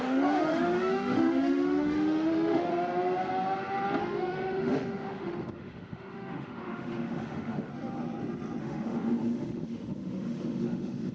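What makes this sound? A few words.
motorcycle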